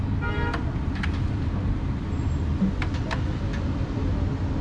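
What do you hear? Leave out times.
Steady low rumble of street traffic.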